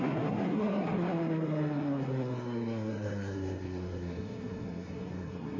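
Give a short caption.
Motorcycle engine running over wind rush.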